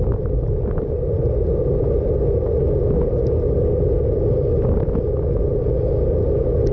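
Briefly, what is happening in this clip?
Steady wind rush and road rumble on a handlebar-mounted camera riding a bicycle along smooth pavement.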